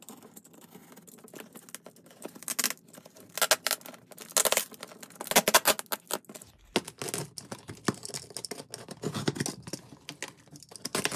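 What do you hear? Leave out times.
A utility knife slicing through packing tape on a cardboard box, with tape tearing and cardboard scraping in irregular bursts.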